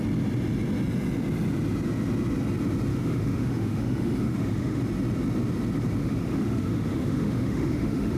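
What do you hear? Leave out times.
Steady cabin drone of a Boeing 737-800 in flight, heard inside the cabin from a window seat behind the wing: a deep, even rumble of airflow and CFM56-7B engine noise with a faint steady whine above it, during the descent toward landing.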